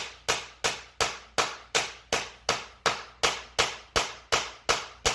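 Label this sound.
hammer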